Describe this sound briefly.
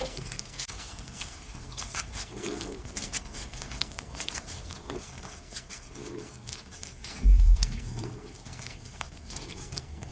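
Close-up handling sounds of soft dough being pleated and pinched shut around a shredded-cheese filling by hands in black rubber gloves, with the gloves crinkling and small clicks throughout.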